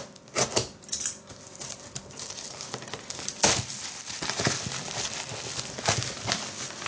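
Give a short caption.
Black plastic bag wrapping crinkling and rustling as it is handled and pulled open, with irregular sharp crackles.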